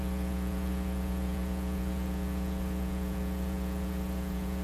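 Steady electrical mains hum with a stack of buzzing overtones over a light hiss, unchanging throughout.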